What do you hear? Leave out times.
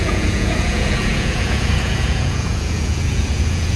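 Long-tailed macaque biting and chewing a yellow fruit.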